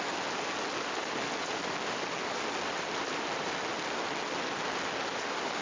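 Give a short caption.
Heavy rain falling steadily in a summer downpour: a dense, even hiss of rain on the yard.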